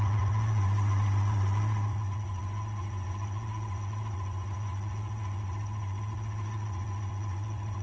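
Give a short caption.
AL960B mill-drill running steadily with a strong low hum, its spindle turning a boring head as the boring bar feeds into a 5/8-inch bore in a casting.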